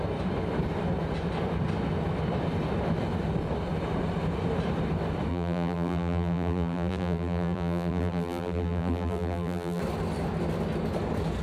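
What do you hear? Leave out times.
A 1956 Deutz diesel shunting locomotive's slow-running four-cylinder two-stroke diesel engine works steadily under load as it hauls a roughly 120-tonne train up to speed.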